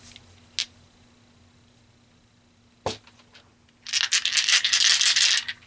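Tarot dice clattering together for about two seconds near the end as they are tossed out onto the table, after a couple of single clicks.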